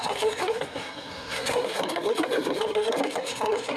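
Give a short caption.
Machete blade scraping the green skin off a thick bamboo pole in quick repeated strokes.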